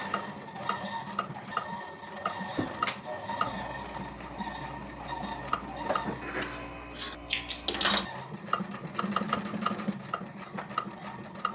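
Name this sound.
sewing machine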